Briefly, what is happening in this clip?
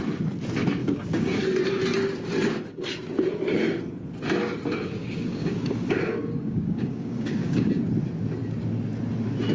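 Continuous clattering and rattling of metal objects.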